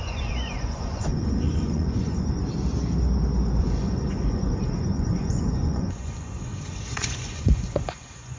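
Insects trilling steadily in a high, fine pulsing buzz over a low rumble. The sound changes abruptly about six seconds in, and a few sharp clicks follow near the end.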